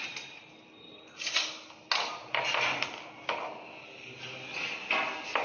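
Irregular sharp clinks and taps of a mason's hand tools and brick against a polished granite stair slab, about eight strikes with short ringing, the loudest in the middle.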